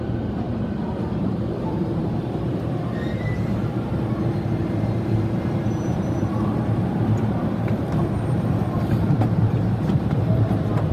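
JR Sōbu Line commuter train moving alongside the platform: a steady rumble of wheels and running gear with a low hum underneath.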